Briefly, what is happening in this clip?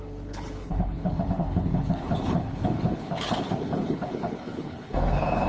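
Kawasaki wheel loader's diesel engine running as it moves.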